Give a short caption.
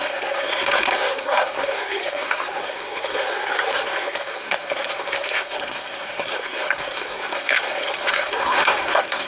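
Small tools, screws and metal parts clicking and knocking on a wooden workbench during hand assembly.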